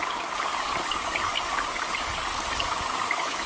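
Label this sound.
noise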